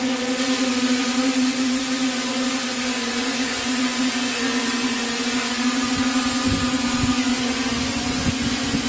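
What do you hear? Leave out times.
Small quadcopter's motors and propellers buzzing steadily as it hovers under optical-flow and lidar position hold, the pitch wavering a little.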